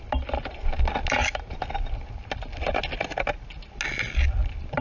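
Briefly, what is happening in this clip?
Underwater sound from a camera mounted on a speargun: scattered clicks and knocks as the gun is handled among rocks, with a low water rumble.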